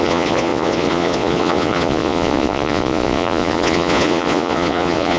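Torrential wind-driven rain in a violent gusting storm: a loud, steady rush of wind and rain with scattered patters of drops striking.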